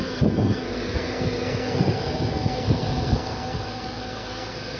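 Excavator's diesel engine running steadily, with a few short knocks over it about half a second, two, three and three and a half seconds in.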